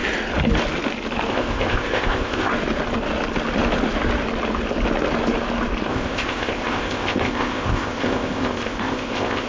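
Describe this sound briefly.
Rockrider XC900S mountain bike ridden over rough quarry ground.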